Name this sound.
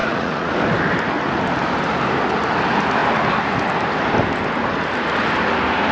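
ambient noise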